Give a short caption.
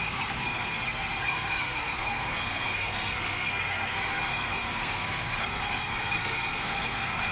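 Band sawmill headrig sawing a log lengthwise: the band-saw blade runs steadily through the wood with a constant high-pitched whine.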